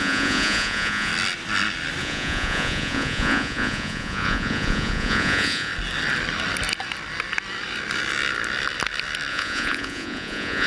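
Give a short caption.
Motocross bikes at a race start: engines held at revs with a warbling pitch behind the starting gate.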